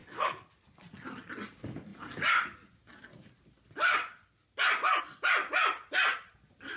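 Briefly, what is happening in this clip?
Puppy barking in play.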